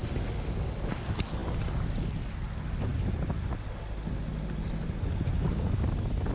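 Wind buffeting the microphone aboard a sailing yacht under way, a steady low rumble over the rush of water along the hull.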